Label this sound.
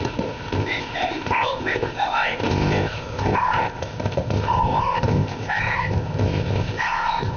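motorcycle engine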